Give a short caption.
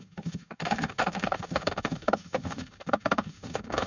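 Clattering, knocking and scraping of a large Quick-Deck finishing board being handled and pushed up into place against a ceiling.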